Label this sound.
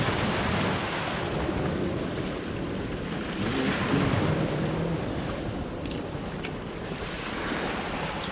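waves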